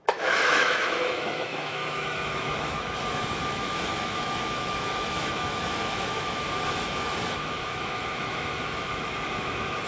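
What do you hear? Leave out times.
A few light clicks of metal parts being handled.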